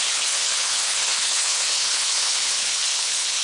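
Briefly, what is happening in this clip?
Pieces of beef tenderloin searing in butter on a flat non-stick tawa.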